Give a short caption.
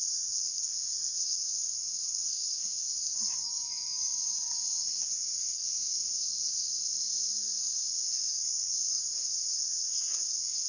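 A dense, high-pitched insect chorus drones steadily throughout, without a break.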